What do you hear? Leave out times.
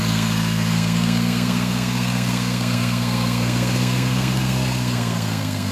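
Toyota Land Cruiser hardtop's engine running hard at high, steady revs as the truck works through deep mud.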